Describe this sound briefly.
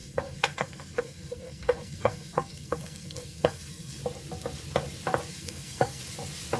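Minced garlic sizzling in hot cooking oil in a frying pan while it is stirred, with frequent sharp clicks of the utensil against the pan.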